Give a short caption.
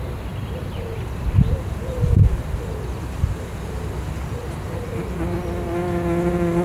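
A bee buzzing in flight.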